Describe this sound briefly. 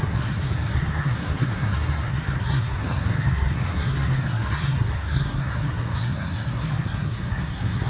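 Forest ambience.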